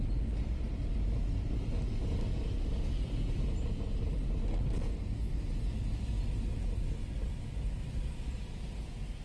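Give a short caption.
Loud, steady engine, road and wind noise inside a moving angkot minibus, with a heavy low rumble.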